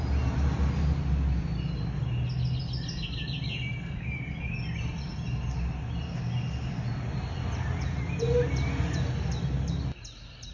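Steady low background rumble with birds chirping in short repeated runs over it; the rumble cuts off suddenly near the end.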